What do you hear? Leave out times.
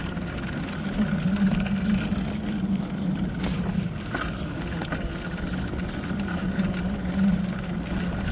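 Riding noise from a mountain bike rolling over a concrete sidewalk: a continuous rumble of tyres and wind on the microphone, with a steady low hum underneath.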